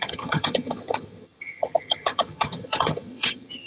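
Typing on a computer keyboard: quick runs of key clicks, with a short pause about one and a half seconds in.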